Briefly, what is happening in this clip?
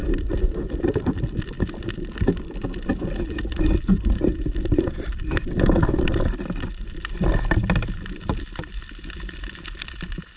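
Muffled underwater noise of water moving and gurgling around a camera in the sea.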